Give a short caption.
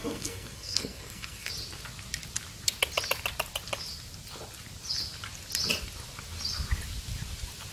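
Several cats eating tuna and dry kibble from a shared plate: faint, irregular chewing, crunching and lip-smacking.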